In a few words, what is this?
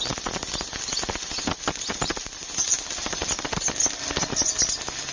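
welding arc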